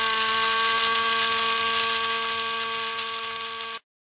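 Small battery-driven electric motor and gearbox of a model pedal boat running, working the wooden pedalling figure: a steady whine with a whirring hiss, cutting off suddenly near the end.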